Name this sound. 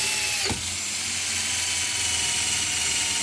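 cordless drill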